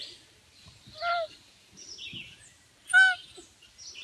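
A lynx giving two short, wavering meow-like calls, about two seconds apart.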